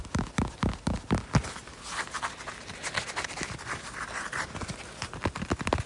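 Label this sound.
finger tapping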